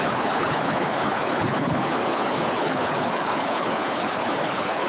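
Steady rushing of wind through pine trees, with a low gust buffeting the microphone about one and a half seconds in.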